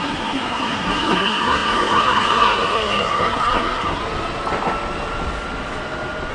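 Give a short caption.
Electric train pulling away, its traction motors whining in a tone that rises steadily in pitch as it gathers speed, over steady running noise.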